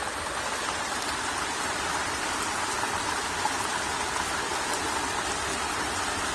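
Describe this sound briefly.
Steady rain falling: an even hiss, with now and then a single louder drop ticking.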